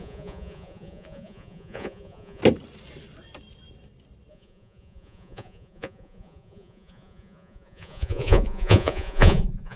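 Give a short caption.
Handling noise on a phone's microphone: scattered knocks and rubbing.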